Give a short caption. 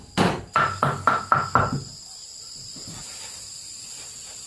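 A steel chisel driven into a wooden beam by blows from a hand-held block of wood, cutting a notch: a few sharp knocks.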